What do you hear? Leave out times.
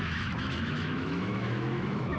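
Drift car tyres squealing in one long, steady slide over the engine.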